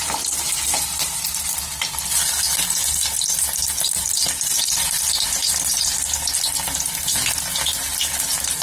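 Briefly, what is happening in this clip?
Potato cutlets deep-frying in hot oil in an iron kadhai.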